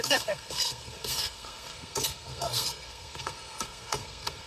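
A spatula stirring and scraping food in a frying pan on a portable gas stove, with irregular scrapes and clacks against the pan. A sharp clack about four seconds in is the loudest.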